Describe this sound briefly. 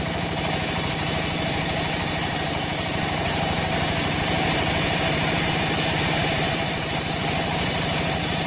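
Large band sawmill running steadily while its blade rips lengthwise through a big log: a constant machine hum under a hissing sawing noise.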